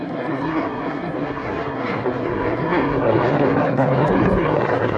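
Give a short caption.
Sukhoi Su-22 jet's single AL-21F-3 turbojet flying past and climbing away.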